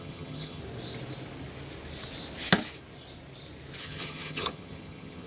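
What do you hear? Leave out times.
Low steady hum with small handling noises.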